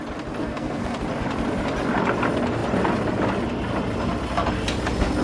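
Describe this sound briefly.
1906 Frick steam traction engine running and moving under its own steam, a steady mechanical running noise with irregular clanks.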